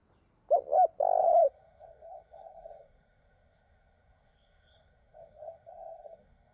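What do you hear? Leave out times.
Spotted dove cooing.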